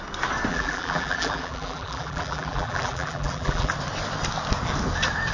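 Irregular knocks and clicks from a small action camera being handled and moved about, heard through its own microphone, over a steady background with a faint high whine coming and going.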